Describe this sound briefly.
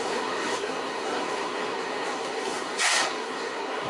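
Hand handling noise from masking tape being pulled out and pressed onto a wall.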